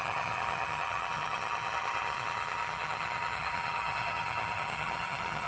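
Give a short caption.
Model diesel locomotive's onboard sound running a steady diesel engine sound as the train rolls past on the track, slowly getting quieter.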